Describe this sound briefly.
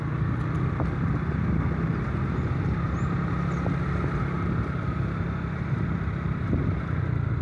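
Motorcycle engine running while riding, with wind noise on the microphone.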